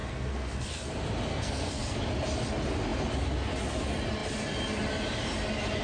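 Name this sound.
freight train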